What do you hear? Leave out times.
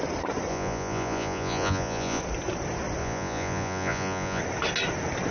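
Hot liquid poured from a small pan into two tin cups, with a few light clinks of metal on metal, over a steady hiss.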